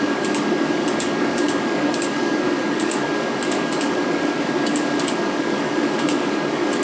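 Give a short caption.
Keys clicking on a wireless keyboard in quick, irregular runs.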